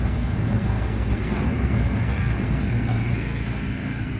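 Chamberlain RJ070 wall-mount (jackshaft) garage door opener running steadily, raising a sectional garage door.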